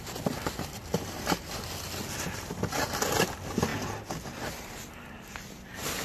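Dumpster contents being dug through and shifted: irregular crackling, crunching and knocks of packaging and trash, a few louder strokes now and then.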